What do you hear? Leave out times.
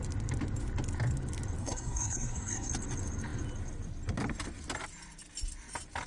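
Steady low rumble of a car cabin on the move, with a baby's toy jingling and rattling.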